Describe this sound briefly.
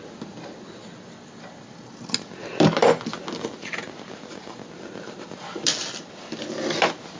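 Scissors snipping through seam binding ribbon: a handful of separate short, sharp snips and clicks.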